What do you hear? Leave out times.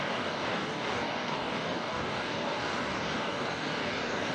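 Boeing 737-500 jet engines (CFM56-3 turbofans) running at taxi power, a steady rushing sound with a high whine.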